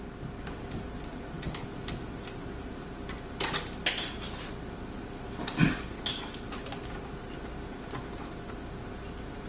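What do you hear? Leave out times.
Scattered clicks, taps and knocks of hands and a small screwdriver on a laptop's opened screen assembly as the LCD panel's side mounting screws are taken out.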